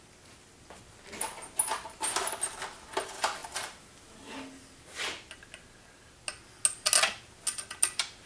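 Loose metal valve-body bolts clinking and rattling as they are picked from a parts tray and started by hand into a Turbo 400 transmission's valve body. Small sharp clicks come in two spells a few seconds apart, some with a brief metallic ring.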